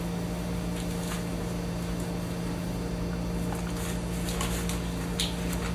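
Steady low hum of room tone with a few faint clicks and taps of medical instruments being picked up from a table, the sharpest clicks near the end.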